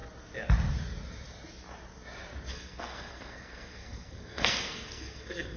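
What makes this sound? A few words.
gym floor thud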